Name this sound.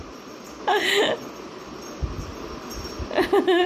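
laughter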